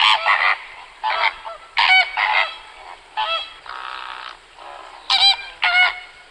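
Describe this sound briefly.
A flock of flamingos calling: short, goose-like honks in quick succession, several birds overlapping at different pitches.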